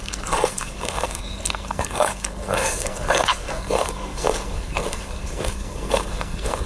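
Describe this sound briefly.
Close-miked chewing and crisp crunching of a mouthful of papaya salad with raw rice-field crabs and fresh raw vegetables: a run of small crunches and mouth clicks.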